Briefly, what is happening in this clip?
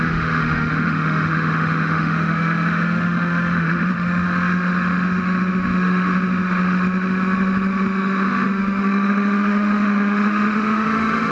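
Aprilia RSV4's V4 engine running hard under a lapping rider, its pitch rising and falling slowly through the corners and straights.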